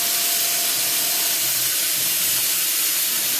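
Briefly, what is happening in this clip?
CNC router spindle running as a 20-degree engraving bit cuts letters into a composite panel: a steady hiss with a faint whining tone that comes and goes.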